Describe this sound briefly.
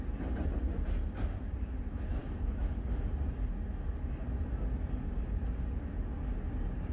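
SEPTA Market–Frankford Line El train running along elevated track, heard from inside the car as a steady, heavy rumble of wheels on rails.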